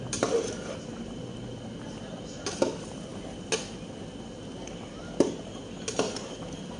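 Kitchen utensils knocking and clinking against cookware: a handful of sharp, irregular knocks, some in quick pairs, over a steady low background.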